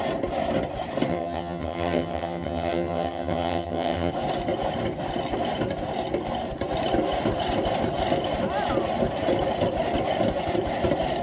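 The engine of a restored New Record dragsaw running with a steady clatter and a string of uneven knocks.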